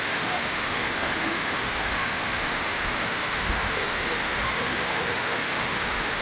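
Steady, even hiss that does not change, brightest in the high range.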